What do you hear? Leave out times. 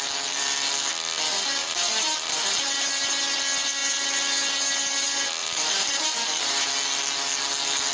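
OneTesla singing Tesla coil playing a tune with its spark discharges.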